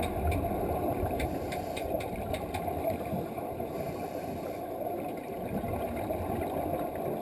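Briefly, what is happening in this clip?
Underwater sound of a scuba diver's exhaled air bubbling out while his regulator is out of his mouth, over a steady low drone of the pool water, with many small clicks.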